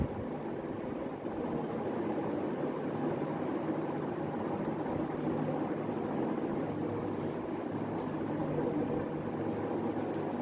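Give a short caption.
A steady mechanical hum with several held tones, like a motor or fan running continuously.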